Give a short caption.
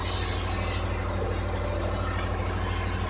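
A steady low hum, with a faint hiss and a few soft ticks from a lidded pan of fish and vegetables simmering on the stove.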